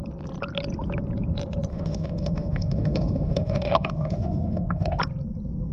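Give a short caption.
Lake water heard underwater through a submerged camera's housing.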